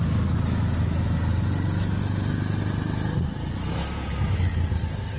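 An engine idling steadily, a low, even rumble.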